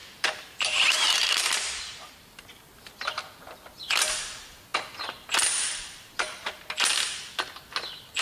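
Cordless impact wrench hammering on bolts in short bursts, a longer one about a second in, then roughly every second and a half.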